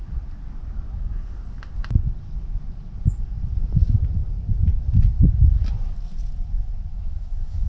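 Wind buffeting the camera microphone, a gusty low rumble that swells and drops, with a few sharp clicks, one about two seconds in.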